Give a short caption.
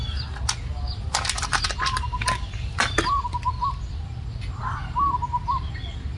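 A bird calling over and over in short, high, arching chirps. Scattered sharp light clicks and taps come in between.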